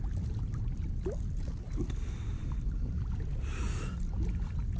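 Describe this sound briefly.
Steady low rumble of wind buffeting an action camera's microphone, over water lapping against an inflatable float tube.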